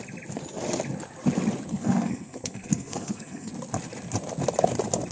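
Irregular taps, knocks and splashes as live fish are handled out of a fish trap.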